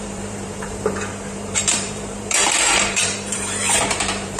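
Wooden spoon stirring in a metal pot on the stove, scraping and knocking against the pot in irregular clicks, busiest about halfway through and again near the end.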